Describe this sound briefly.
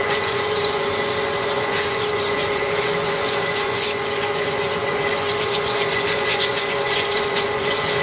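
CNC plate drilling machine running with a steady hum.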